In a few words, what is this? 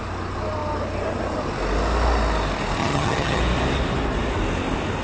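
vehicle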